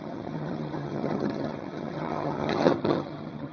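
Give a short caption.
Thunder rumbling and rain falling on a car's windshield, heard from inside the car.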